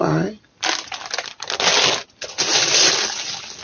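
Plastic packaging crinkling and rustling as it is handled, starting about a second in and going on for about three seconds, busiest near the end.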